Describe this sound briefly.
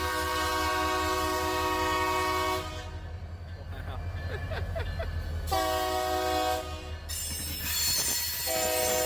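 Diesel locomotive air horn sounding four blasts in the grade-crossing pattern, long, long, short, long, over the steady rumble of the two EMD units' diesel engines. After the horn, the wheels squeal in thin high tones as the locomotives and the following cars roll past.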